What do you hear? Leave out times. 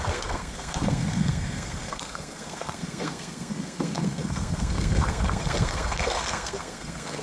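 Wind buffeting the microphone in gusts, over small waves lapping at a weedy shoreline, with scattered light clicks.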